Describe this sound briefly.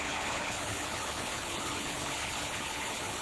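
Large band sawmill running steadily, its blade sawing through teak timber.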